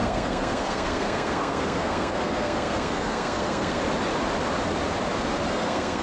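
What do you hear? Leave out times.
Surf breaking on a sandy beach.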